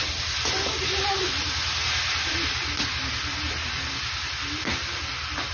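Steady background hiss with faint distant voices, and two sharp clicks about two seconds apart, the second the louder.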